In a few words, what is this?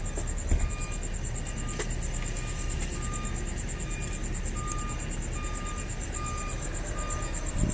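reversing alarm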